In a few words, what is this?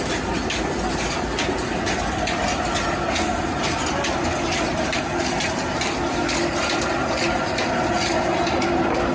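band saw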